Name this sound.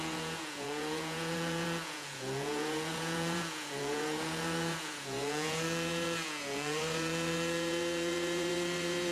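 brush cutter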